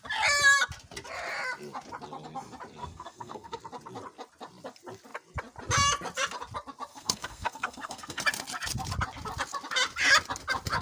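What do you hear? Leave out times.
Kuroiler chickens clucking.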